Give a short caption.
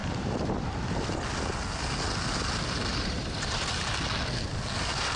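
Wind rushing over the microphone of a downhill skier.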